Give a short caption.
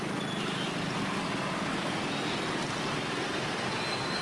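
Heavy motorbike traffic, dozens of motor scooters mixed with cars and buses, gives a steady, loud wash of small engines and tyre noise. A few short horn beeps sound now and then.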